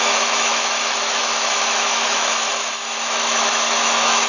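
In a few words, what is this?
CNC router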